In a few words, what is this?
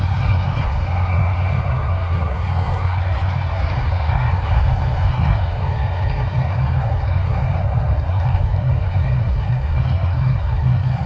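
tractor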